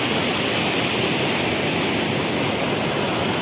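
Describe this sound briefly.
Large waterfall in full flow: a steady rushing of falling water.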